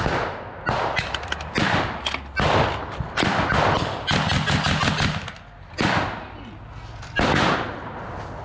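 Blank gunfire from several small arms: irregular sharp shots that echo after each report. The shots come fast and overlapping around the middle, then thin out to a few single shots.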